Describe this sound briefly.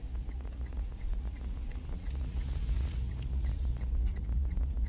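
Steady low road rumble inside the cabin of a 2023 Toyota Mirai hydrogen fuel-cell electric car driving slowly, with no engine note.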